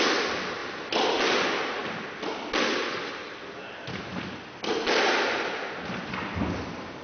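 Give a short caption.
Squash rally.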